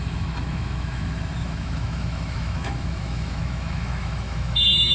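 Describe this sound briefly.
Diesel engine of a Kobelco SK140 hydraulic excavator running steadily as it works.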